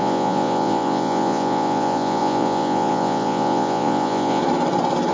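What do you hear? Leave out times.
Film projector running: a continuous fast mechanical clatter over a steady hum, unchanged throughout.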